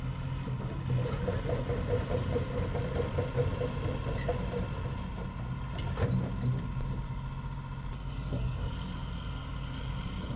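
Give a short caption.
Cat 349EL hydraulic excavator's diesel engine running steadily while the boom, stick and bucket are worked.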